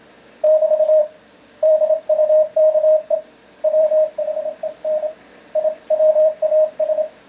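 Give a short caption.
Morse code (CW) from an amateur radio transceiver, a keyed tone near 650 Hz coming through a plastic-tumbler acoustic-resonance speaker.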